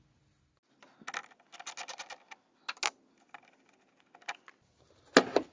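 A run of quick, light clicks and ticks, with a sharper single click about two and a half seconds in and a short, louder knock or sound near the end.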